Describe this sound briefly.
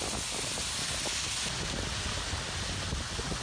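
Wind buffeting the microphone of a moving vehicle, with the hiss of tyres on a wet, rain-soaked road.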